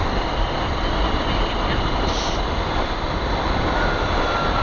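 Steady wind rush and low rumble of a motorcycle riding at road speed, heard from the rider's camera.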